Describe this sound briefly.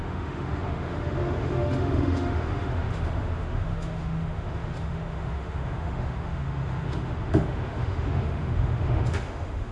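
A steady low rumble throughout, with metallic clicks of keys and door lock hardware being worked.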